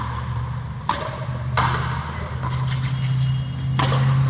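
Frontenis ball being struck with rackets and smacking off the frontón wall: three sharp cracks about a second in, just before two seconds and about four seconds in, each echoing in the high-walled court, over a steady low hum.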